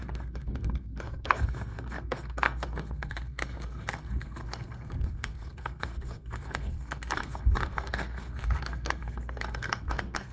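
Flattened plastic water bottle crinkling quietly under the fingers while a paintbrush works paint onto it: many small, irregular clicks and rustles.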